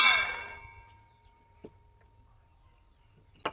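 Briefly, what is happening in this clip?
Maktec circular saw cutting through a piece of wood.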